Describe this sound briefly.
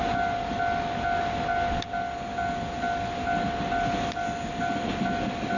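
Level-crossing alarm ringing steadily while a two-car KiHa 47 diesel railcar set rolls slowly past with its engines running.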